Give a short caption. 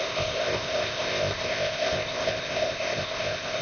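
Electric hand mixer running steadily with a constant motor whine, its beaters creaming a thick cream cheese, sugar and egg mixture in a stainless steel bowl.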